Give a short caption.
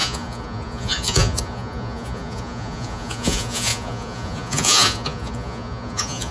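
Sheets of paper being handled and rustled on a desk, in a few short bursts.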